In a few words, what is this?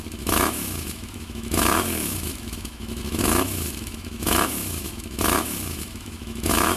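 motorcycle exhaust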